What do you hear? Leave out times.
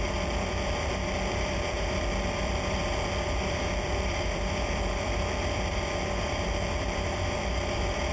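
Small airplane's engine and propeller running steadily in level flight: a loud, unchanging drone with a steady hum over a low rumble.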